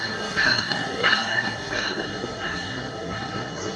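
New Jersey Transit bilevel passenger train rolling along the station platform: a steady rumble of wheels on rail, with a high metallic squeal that cuts in and out every half second or so and a few sharp clicks.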